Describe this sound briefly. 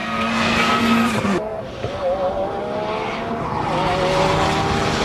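Rally car engines revving hard as the cars come past.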